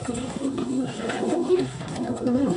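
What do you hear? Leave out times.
Several domestic pigeons cooing, their low warbling coos overlapping one another without a break.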